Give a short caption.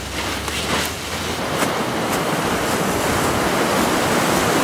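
A cordless drill run in several short spurts, its motor pitch rising as it spins up and holding a steady whine on the longest run.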